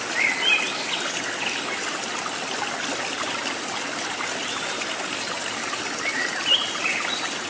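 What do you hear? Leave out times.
Steady rush of flowing water like a stream.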